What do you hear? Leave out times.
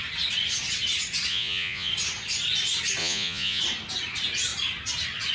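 A flock of caged budgerigars and cockatiels chirping and chattering without a break: many short, overlapping high calls.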